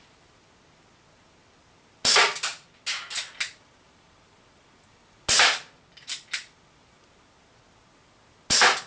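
Chiappa Rhino 50DS CO2 airsoft revolver firing three shots about three seconds apart. Each is a sharp gas report followed by a few lighter clicks.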